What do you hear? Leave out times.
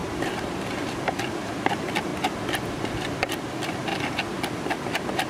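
Wooden pestle pounding chili paste in a wooden mortar.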